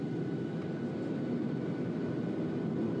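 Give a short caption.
Steady cabin roar of a Boeing 737-700 in flight, the sound of its CFM56-7B turbofans and the rushing airflow.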